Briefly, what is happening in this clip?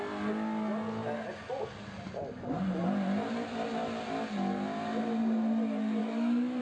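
Race-prepared saloon car engines revving hard and accelerating away from a sprint start line, the pitch climbing and dropping again and again through gear changes.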